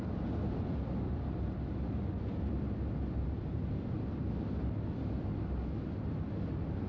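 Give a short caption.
Heavy truck running on the road.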